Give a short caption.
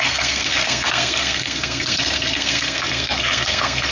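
Whole yellow croaker deep-frying in hot oil in a wok: a steady sizzle full of irregular crackling pops. The heat has been turned up high for the last minute to drive out the oil and crisp the skin.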